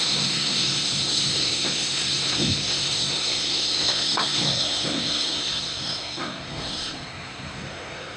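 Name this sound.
hiss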